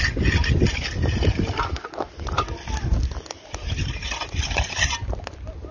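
A small wood fire under a kettle crackling as twigs are pushed in by hand, with scattered clicks and snaps. Wind rumbles on the microphone at times.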